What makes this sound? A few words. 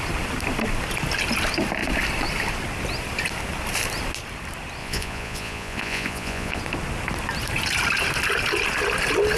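pouring water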